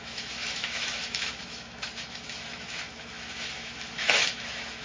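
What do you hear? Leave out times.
Product packaging being handled: scattered crinkling and crackling.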